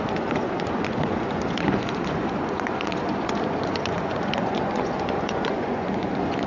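Rain falling, with irregular sharp taps of raindrops landing close by over a steady hiss.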